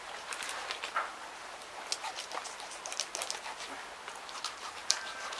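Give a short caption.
Large kitchen knife cutting into the tough, scaled skin of a big silver carp behind the head: an irregular scatter of faint sharp clicks and scrapes.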